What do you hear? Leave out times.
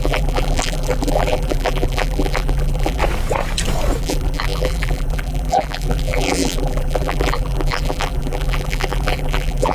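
Close-miked eating sounds: chewing and biting, with frequent short wet clicks and smacks spread unevenly throughout.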